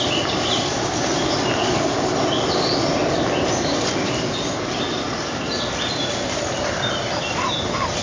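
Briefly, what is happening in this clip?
Scattered chirps of small woodland birds over a steady rushing background that slowly fades.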